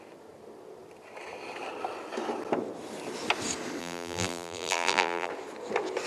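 A Gatling gun's Broadwell drum magazine being turned and handled by hand: scraping of metal on metal, with a series of sharp clicks and clanks in the second half, the loudest near the end.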